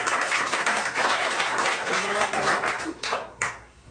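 A church congregation applauding, many hands clapping at once after a sung hymn, dying away about three seconds in with a few last separate claps.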